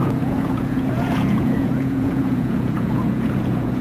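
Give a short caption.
Boat engine running with a steady low hum, with wind and water noise.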